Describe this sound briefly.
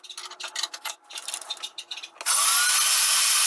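A few light clicks.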